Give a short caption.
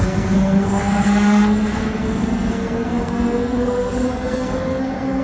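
ÖBB class 4020 electric multiple unit pulling out of an underground station: its traction motors whine in a steady hum that climbs slowly in pitch as the train gathers speed, fading gradually as it moves away.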